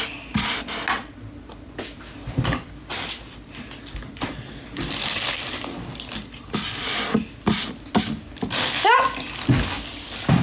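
A plastic bag crinkling and rustling as it is handled, with scattered taps and rubs on a desk. A brief voice sound comes near the end.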